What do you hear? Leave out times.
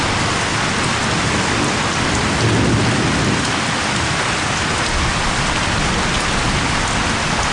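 Storm with strong wind and heavy rain, a steady loud hiss. A few low rumbles swell and fade within it.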